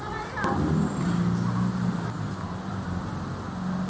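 A motor vehicle's engine running as a low, steady hum that rises about half a second in, heard amid street ambience with people's voices.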